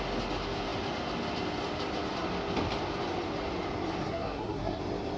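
Metal lathe running with its large chuck spinning and the tool cutting a round metal workpiece: a steady mechanical drone with a constant hum.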